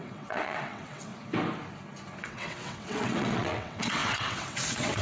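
Kitchen items being handled on a countertop: a few sharp knocks and clattering scrapes, four distinct bursts spaced unevenly.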